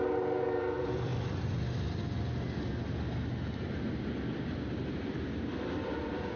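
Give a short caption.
CSX freight train passing.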